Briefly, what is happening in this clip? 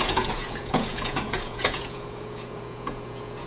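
Wire whisk beating a dressing in a stainless steel mixing bowl.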